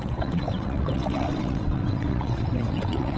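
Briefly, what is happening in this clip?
River water swishing and lapping around an oar-rowed boat, with scattered light knocks from the oars.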